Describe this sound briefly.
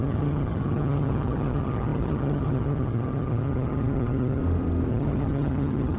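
Paramotor engine and propeller running steadily in flight.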